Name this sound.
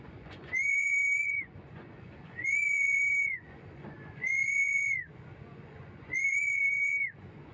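whistle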